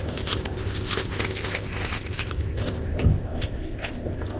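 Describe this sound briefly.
Aluminium foil burger wrapper crinkling and crumpling in the hand, with a man chewing a mouthful of egg burger.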